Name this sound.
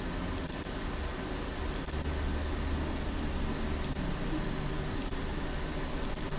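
computer mouse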